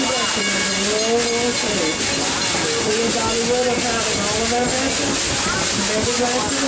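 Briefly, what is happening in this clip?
Steady hiss and rumble of a steam train in motion, heard from an open passenger car, with indistinct voices over it.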